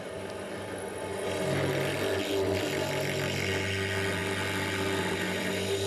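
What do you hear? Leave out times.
Laguna DP:20 drill press running at 3,000 RPM, a 3/16-inch twist bit cutting a pilot hole into an oiled steel block.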